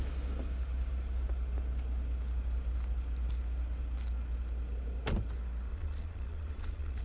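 A car door of a 1980s Mercedes-Benz S-Class saloon shuts once with a sharp knock about five seconds in, over a steady low hum.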